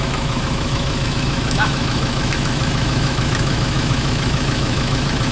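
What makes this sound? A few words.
car engine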